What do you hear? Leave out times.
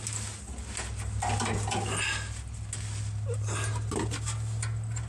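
Small metallic clicks and scrapes as a fuel-line disconnect tool is pushed and jockeyed in a fuel filter's quick-connect fitting by hand.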